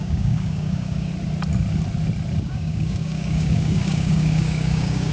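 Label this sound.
engine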